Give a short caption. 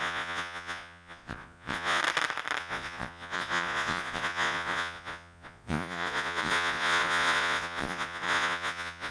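Consumer firework going off, crackling and hissing.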